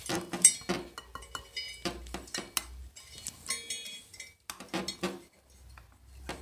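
Steel spokes of a dirt bike's wire-spoked wheel clinking and ringing as they are gripped and wiggled by hand: a quick run of metallic clinks, with a pause about four and a half seconds in and a last few clinks just after. The spokes feel a little loose.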